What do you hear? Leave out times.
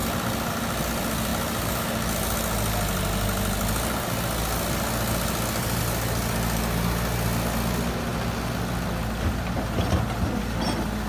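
Caterpillar tracked excavator's diesel engine running steadily as it digs and loads soil.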